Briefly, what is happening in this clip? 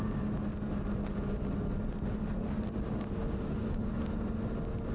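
Snowmobile engine running steadily while riding a trail.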